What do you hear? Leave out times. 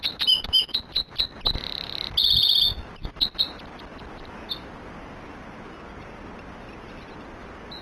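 Male Eurasian wren singing close to the nest box.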